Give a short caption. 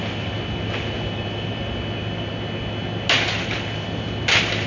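Bolo knife (itak) hacking at a tree branch.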